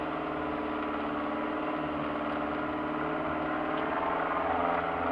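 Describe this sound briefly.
Off-road 4x4 driving slowly over a snowy, rutted track, heard from inside the cabin: engine and drivetrain running with a steady whine over a low rumble.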